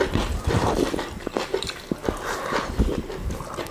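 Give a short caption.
Close-up eating sounds: irregular crisp crunches and chewing as two people bite into fried chicken, fried tempeh and tofu, and raw vegetables such as long beans.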